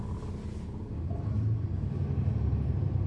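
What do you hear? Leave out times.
Cab-interior sound of a 2011 NABI 40-ft transit bus: its Cummins ISL9 inline-six diesel running steadily with the whistle of its ZF Ecolife six-speed automatic transmission, and a few short hisses of air.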